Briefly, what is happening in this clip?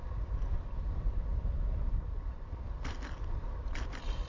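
Wind rumbling on the microphone of a moving bicycle.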